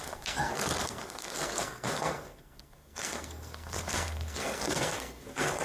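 Plastic tube bags packed with straw-pellet substrate and oyster mushroom mycelium handled and laid into a wooden frame: irregular crinkling and rustling of the plastic, with a few knocks.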